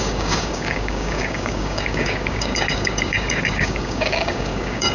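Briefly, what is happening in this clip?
Clinks and knocks of a food-chopper bowl against a ceramic bowl as shredded chicken is tipped and tapped out.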